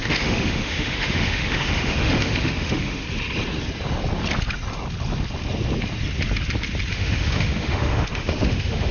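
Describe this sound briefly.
Wind buffeting the microphone, mixed with the rumble and rattle of a mountain bike rolling fast down a dirt trail, with frequent short knocks from bumps.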